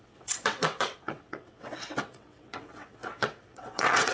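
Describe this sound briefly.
Irregular small plastic clicks and knocks as hands fumble at a plastic toy vending machine's pickup door and handle its plastic pieces.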